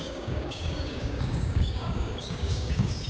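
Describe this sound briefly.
Basketball game on a wooden gym floor: the ball bouncing and players' shoes squeaking in short high bursts, in a reverberant hall.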